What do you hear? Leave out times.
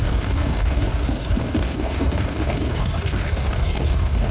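Water pouring and trickling steadily, with wind rumbling on the microphone.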